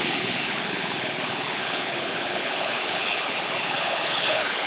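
Steady outdoor background hiss at an even level, with a few faint, short high calls over it.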